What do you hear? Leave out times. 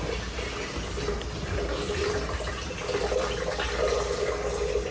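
Liquid trickling and dripping softly as a large brush is worked in and lifted out of a jar of darkroom chemical.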